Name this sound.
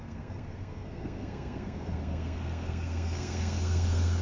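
road traffic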